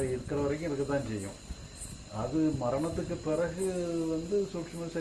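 A man speaking Tamil in a slow, measured voice, with a short pause about one and a half seconds in. Faint high chirps repeat in the background about twice a second.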